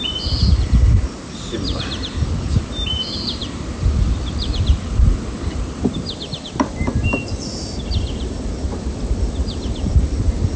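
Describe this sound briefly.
Outdoor ambience of small birds chirping in short, scattered calls over a steady high-pitched insect trill.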